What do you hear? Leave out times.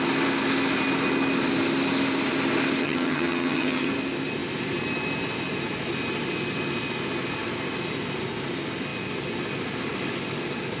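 Krone Big X 700 forage harvester's V8 engine running under load while chopping maize, with a tractor engine running alongside.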